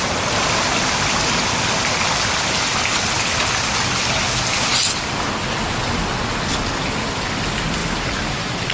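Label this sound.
fountain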